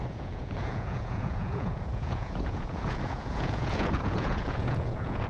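Loud wind buffeting the microphone aboard a sailing yacht heeled over in strong wind, mixed with the rush of breaking seas and water along the hull. It cuts in abruptly at the start and stays a steady, heavy roar.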